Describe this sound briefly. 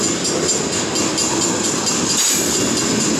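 Freight cars of a manifest train rolling past close by: a steady loud rumble and clatter of steel wheels on the rails, with a high steady hiss from the wheels.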